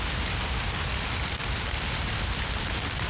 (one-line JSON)
{"title": "Rain while sheltering under oak and birch trees, Akazienstraße, Mühlenbecker Land, Germany - Sheltering under oak and birch trees as the rain sets in", "date": "2021-09-15 15:14:00", "description": "My cycle ride cut short by the weather; rain and wind on oak and birch leaves", "latitude": "52.62", "longitude": "13.37", "altitude": "33", "timezone": "Europe/Berlin"}